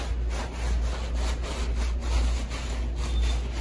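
Paper towel being scrubbed back and forth under a shoe on a hard laminate floor, wiping up spilled food: a steady run of repeated rubbing strokes.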